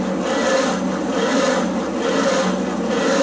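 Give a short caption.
Titan 10-inch tree planer bit, driven by a Lowe 2175 hydraulic auger drive, grinding a tree stump into chips.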